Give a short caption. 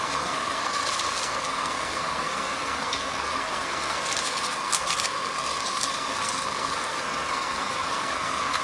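Automatic shrink-sleeve labeling machine running.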